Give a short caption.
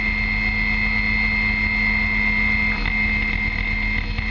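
Little Bird helicopter in flight heard from its open door: steady rotor and engine noise mixed with wind rushing past.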